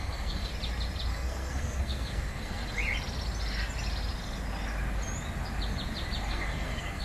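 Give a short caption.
Several birds calling and singing, with short calls and quick trills, over a steady low outdoor background noise.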